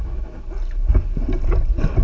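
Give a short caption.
Underwater sound picked up by a speargun-mounted camera: a steady low rush of water moving over the housing, with scattered sharp clicks and knocks from the gun and gear.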